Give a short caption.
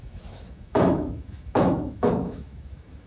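Six irregular knocks as the writing tool or hand strikes the glass of a wall-mounted interactive touchscreen board while Arabic letters are written on it. Each knock is short, with a brief ringing tail.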